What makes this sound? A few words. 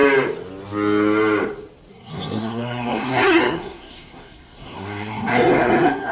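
cattle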